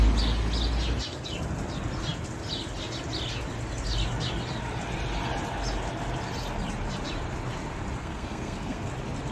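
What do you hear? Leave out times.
A chorus of small birds chirping with many quick, falling calls over a steady hiss of rain.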